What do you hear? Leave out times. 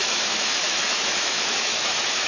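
Small waterfall pouring down a rock face and splashing into a pool: a steady, even hiss of falling water that doesn't change.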